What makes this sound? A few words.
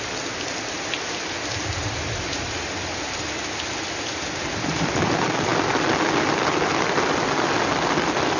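rain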